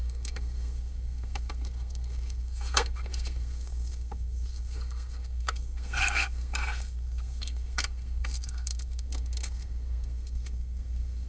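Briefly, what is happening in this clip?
Small scattered clicks and scrapes of metal tweezers against the iPhone 7's frame and internal parts as battery adhesive strips are worked loose, with a few quick runs of clicks. A steady low hum runs under it.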